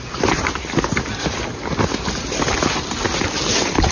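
Footsteps of people walking on a dirt forest trail scattered with dry leaves: irregular, fairly quiet steps and scuffs.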